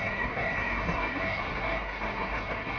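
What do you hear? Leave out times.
Steady hiss of static from an old Pilot T85M radio turned up while not yet tuned to any signal, with a low mains hum underneath.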